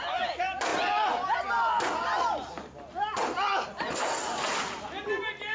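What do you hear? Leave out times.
Staged combat.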